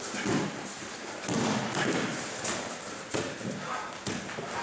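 Two grapplers' bodies and feet thudding and scuffling on a padded mat: about half a dozen sharp thumps, the loudest about one and a half seconds in, with shuffling and rustling between them.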